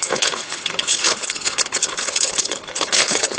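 Steel U-bolt, collar and nut hardware clinking and rattling against the metal guide of an Alaskan chainsaw mill as it is fitted by hand: a quick, irregular run of light metallic clicks that stops just before the end.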